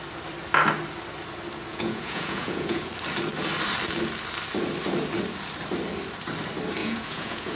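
Sliced cucumber sizzling in a wok as a wooden spatula stirs it, scraping across the pan in repeated strokes, with one sharp knock about half a second in.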